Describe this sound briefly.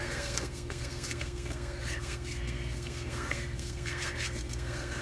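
Hands rubbing lotion in, heard as faint, soft swishes repeating over and over.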